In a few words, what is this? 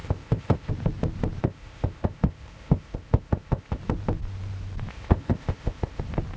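hammer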